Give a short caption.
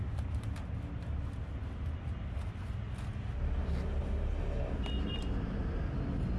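Scattered light clicks and taps of wire mesh and rubber spline being handled and pressed into a screen frame with a spline roller, over a steady low rumble.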